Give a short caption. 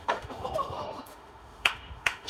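Scattered sharp knocks and clicks of backyard cricket on paving, ball and plastic bat.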